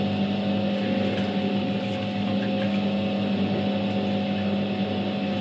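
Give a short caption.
Światowit M4 impeller washing machine running a wash: its EDA SED-110-4 capacitor motor hums steadily under the swish of soapy water and clothes churned by the impeller, with a few faint ticks now and then.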